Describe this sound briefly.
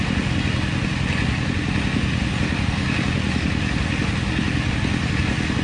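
An engine running steadily nearby, a low even hum that does not change.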